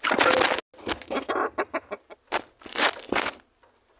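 Hens in a coop clucking and squawking in a run of short bursts, loudest in the first second.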